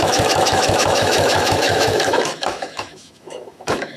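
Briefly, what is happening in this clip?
Domestic sewing machine free-motion quilting.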